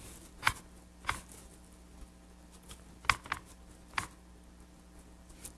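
Fingers pressing and smoothing damp newspaper pieces down onto a leather-hard clay tray: a brief soft rustle, then about five faint light taps and clicks spread over a few seconds.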